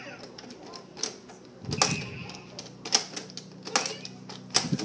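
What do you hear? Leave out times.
Hard plastic buttons, bead slider and door on a toddler's Anpanman activity walker panel being pressed and pushed.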